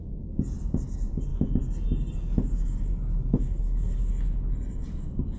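Marker pen writing on a whiteboard: a run of short, irregular strokes as letters are written.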